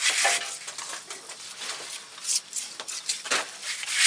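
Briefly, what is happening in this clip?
Short scrapes of a straight-edge bar and hand trowel drawn over wet concrete while it is levelled, several times with pauses between.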